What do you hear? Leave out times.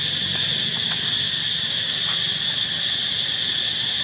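A steady, high-pitched insect chorus drones without a break, with a low rumble swelling underneath a couple of times.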